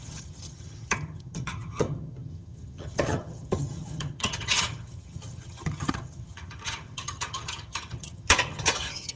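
Screwdriver clinking and scraping against a dryer motor's metal retaining clips and bracket while it pushes the clips down to release them: scattered short metallic clicks and scrapes.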